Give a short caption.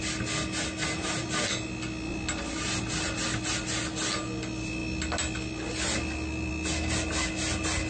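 A small brush scrubbing dust off refrigerator coils.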